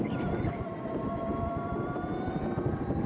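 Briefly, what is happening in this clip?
Electric go-kart's motor whining as it drives, several stacked tones dipping and rising in pitch with speed, over a steady low rumble.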